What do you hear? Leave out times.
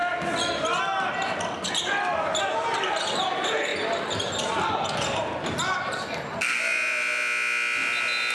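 Live basketball game sounds in a gymnasium: voices of players and crowd calling out and a ball bouncing on the hardwood floor.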